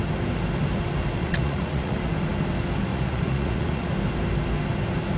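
Steady flight-deck background noise of a Boeing 737 NG cockpit: an even low hum and hiss with a faint steady tone under it, and one short click about one and a half seconds in.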